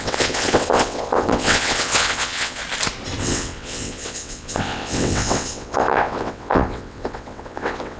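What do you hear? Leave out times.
Cardboard product packaging being opened and handled: crinkling and tearing of the wrapping, the box rustling and being set down on a wooden table.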